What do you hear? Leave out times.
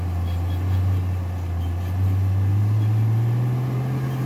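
Rock-crawling Jeep's engine working under load as it climbs a rock ledge.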